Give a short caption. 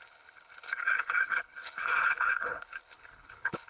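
Muffled rustling and scraping from handling of the pole-mounted camera and harness gear, in a few short bursts.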